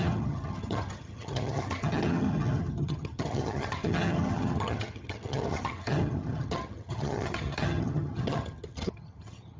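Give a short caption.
Skateboard wheels rolling on concrete, with repeated clacks and slaps of the board hitting the ground and a funbox ledge.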